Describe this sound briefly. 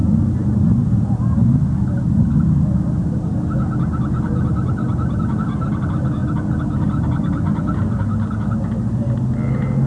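Pickup truck engine running hard and loud under heavy load as the truck churns through deep mud, with a continuous low rumble whose pitch wavers as the revs rise and fall.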